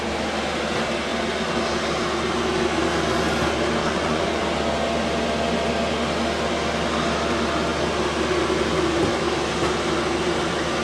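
5 kW diesel air parking heater running steadily, warmed up at its highest pump setting: a fan-like whir, much like a household fan on medium or high speed, with a few steady hum tones underneath.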